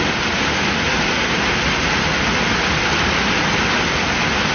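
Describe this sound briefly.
Steady rain falling on puddled asphalt, an even hiss of drops splashing into standing water.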